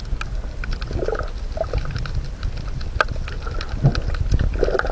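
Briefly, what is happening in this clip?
Muffled underwater sound recorded by a camera in the sea: a steady low rumble with scattered clicks and crackles.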